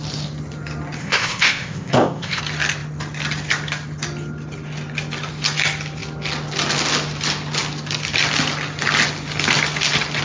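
Light clicks and taps of fountain pens being picked up and set down on a desk mat, growing more frequent in the second half, with a plastic bag rustling near the end. A steady low hum runs underneath.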